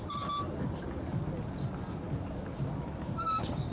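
Clothes hangers sliding along a metal garment rack rail, giving two short, high squeaky scrapes: one just after the start and one near the end. A low background rumble runs underneath.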